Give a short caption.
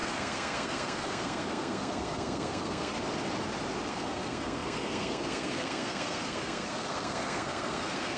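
Small surf on a sandy beach: a steady rush of waves breaking and washing up the sand.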